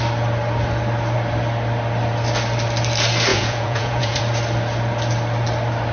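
Steady low kitchen hum with a sharp click at the start, then a few faint rustles of plastic cheese-slice wrappers being peeled about halfway through.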